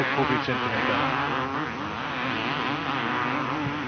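Two-stroke 250 cc motocross bike engine running, its pitch rising and falling.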